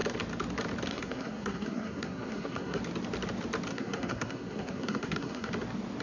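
Typing a text message on a smartphone: light, irregular taps and keyboard clicks, several a second with a few louder ones, over a faint low room hum.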